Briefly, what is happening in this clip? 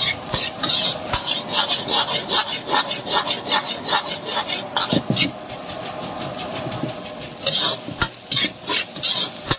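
Metal ladle scraping and knocking against a steel wok in quick repeated strokes as fried rice is stir-fried, with the rice sizzling in the hot pan.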